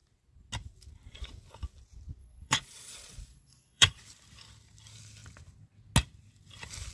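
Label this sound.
knocking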